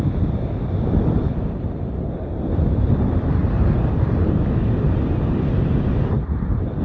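Wind rushing over the microphone of a head-mounted camera under an open parachute canopy during descent: a steady low rumble of noise with no clear tones.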